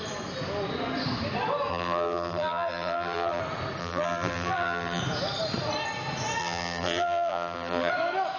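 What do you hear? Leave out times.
Basketball game on an indoor court: the ball bouncing on the hardwood as it is dribbled, mixed with players and spectators calling out and talking, all echoing in a large gym.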